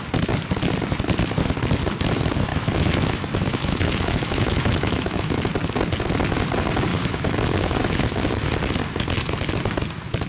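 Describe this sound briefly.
Aerial firework shells bursting in rapid, overlapping succession.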